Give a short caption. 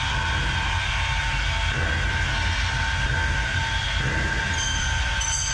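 Steady underwater noise picked up by a camera in its waterproof housing: a constant low rumble with two steady whining tones, and brief high squeaks now and then.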